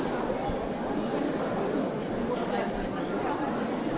Museum Ludwig, Cologne, Opening Exhibition Gerhard Richter Abstract Paintings
Atmo at the opening of the exhibition "Abstract Paintings" by the German painter Gerhard Richter.
Cologne, Germany, 6 May 2009